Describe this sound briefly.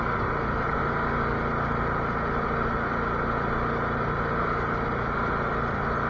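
Cub Cadet garden tractor engine running at a steady speed, with no revving.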